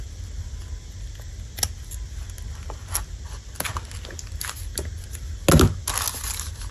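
Scissors snipping through fringed fabric trim, a few quiet separate cuts. About five seconds in there is a single loud thump, then brief rustling.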